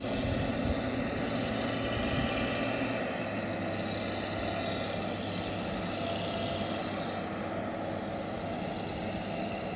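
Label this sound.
combine harvester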